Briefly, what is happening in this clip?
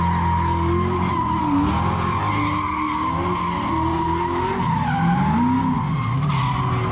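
A car doing a burnout: its spinning tyres squeal in one steady high note while the engine revs rise and fall over and over.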